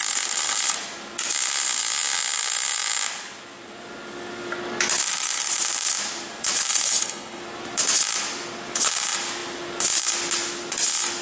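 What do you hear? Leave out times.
MIG welder arc crackling in bursts as short stitch welds are laid on thin car-body sheet steel.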